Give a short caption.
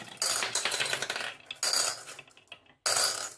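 Glass marbles rolling and rattling down wavy-grooved wooden tracks and clinking into bowls.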